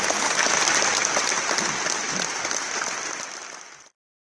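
Audience applauding, many hands clapping at once. The clapping dies down over the last second or so and then cuts off abruptly about four seconds in.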